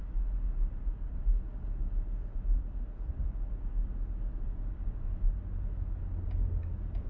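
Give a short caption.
Car travelling at highway speed: steady low road and tyre rumble with no distinct events.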